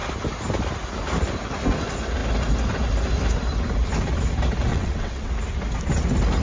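Suzuki Jimny rolling slowly down a rough lane, heard from inside the cabin: a steady, low engine and tyre rumble with a few small knocks.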